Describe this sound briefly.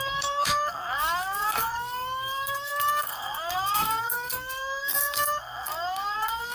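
Fire alarm speaker sounding the slow whoop evacuation tone.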